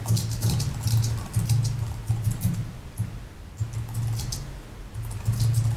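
Typing on a computer keyboard: a run of quick keystrokes, with a short pause near the middle.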